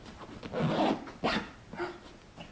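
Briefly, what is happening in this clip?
A dress zip being pulled up the back of a snug-fitting fabric dress on a dress form, with fabric rustling. Several short sounds.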